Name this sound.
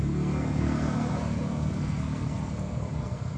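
engine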